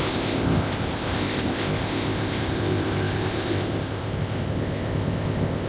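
Breaking surf and wind on the microphone, with a steady low hum from a Suzuki outboard motor pushing a small boat through the waves. The upper hiss drops away about three and a half seconds in.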